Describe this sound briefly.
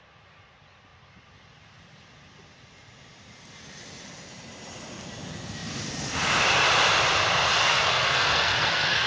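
Airbus A320-family airliner's twin jet engines on landing.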